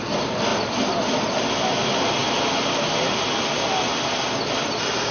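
A motor-driven machine running steadily with a loud rushing noise; a thin high whine comes in about one and a half seconds in and drops out near the end.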